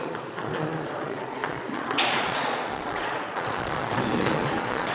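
Table tennis rally: the ball clicking sharply off the table and the players' bats in a quick, uneven series of hits, with one louder hit about two seconds in.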